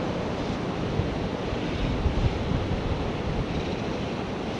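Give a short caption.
Rain-swollen river in flood, its water rushing steadily.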